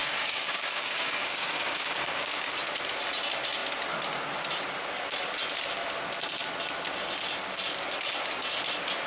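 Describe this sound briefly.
Rotary bottle-feeding turntable of an essential oil filling and capping machine running, with small glass bottles jostling against each other and the steel guide rails in a dense clatter.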